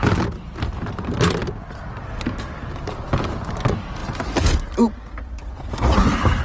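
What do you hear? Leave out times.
Plastic storage bins and other items being handled at a car's open trunk.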